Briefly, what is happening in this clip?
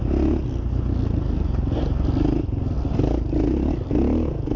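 Dirt bike engine heard from the bike itself, repeatedly revving up and easing off with the throttle and gear changes, with short knocks and rattles from the bike over the rough trail.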